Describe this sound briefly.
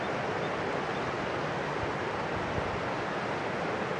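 River water rushing steadily, with a few brief low thumps.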